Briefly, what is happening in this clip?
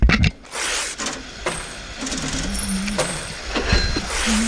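Whitewater kayak running a shallow creek riffle: steady rushing water and paddle splashes.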